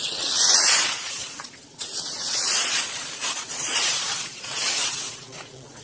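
Garden rake scraping and rustling through dry leaves, twigs and dirt in several long strokes, one after another.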